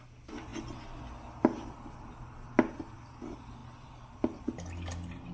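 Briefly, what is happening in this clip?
Kitchen knife cutting on a cutting board: scattered sharp knocks of the blade on the board.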